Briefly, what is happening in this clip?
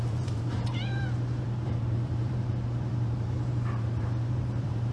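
A domestic cat gives two short meows.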